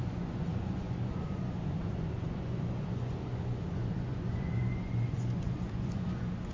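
Steady low hum of a running motor, with two faint short whistles, the second rising slightly about four and a half seconds in.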